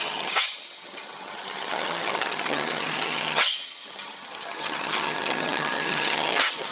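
Horizontal flow wrap packing machine running: a steady mechanical clatter with rapid fine ticking, broken by three sharp clacks about three seconds apart.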